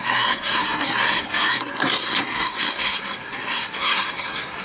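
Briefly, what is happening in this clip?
Wood lathe running while a parting tool cuts into a spinning wood cylinder: a rough scraping hiss that comes in several bouts with short pauses between, the last bout choppy and fluttering.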